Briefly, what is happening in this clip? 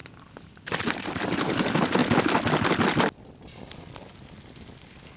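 A plastic shake-and-pour pancake mix bottle.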